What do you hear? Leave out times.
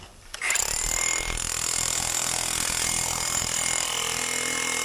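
Milwaukee electric demolition hammer breaking out chimney-breast brickwork in three bursts.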